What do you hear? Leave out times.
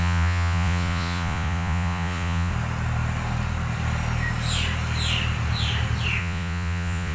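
Steady low background hum.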